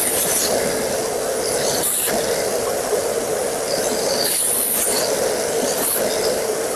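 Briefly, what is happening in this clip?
Canova KNBD305 1-inch belt and 5-inch disc sander with a 1/3 hp motor running steadily, with several short bursts of harsher high hiss as a small wooden piece is pressed against the sanding belt to take off its charred edges.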